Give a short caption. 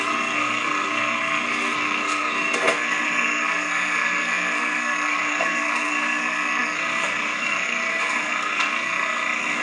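Heavy-duty 1.5-horsepower electric meat grinder running steadily as it grinds cooked meat scraps, its motor a constant whine.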